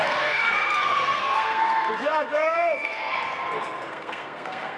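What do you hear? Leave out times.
Girls' volleyball in a gym: players' high voices calling and cheering over one another, with the ball being struck and bouncing on the hardwood court, echoing in the hall.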